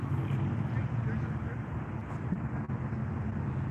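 Outdoor street ambience: a steady low rumble of road traffic, with no single event standing out.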